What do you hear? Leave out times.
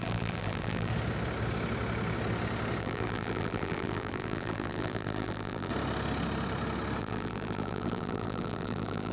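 A tractor-driven groundnut thresher running steadily: a constant low engine hum with an even machine clatter over it, holding the same pace throughout.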